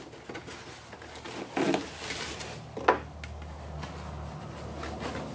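Plastic wrapping rustling and foam parts rubbing as a foam RC plane's bagged wings are worked out of a polystyrene packing tray, with one sharp click about three seconds in.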